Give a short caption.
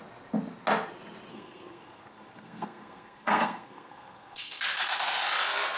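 Coins knocked against a wooden tabletop by a masked lovebird's beak, a few sharp clicks.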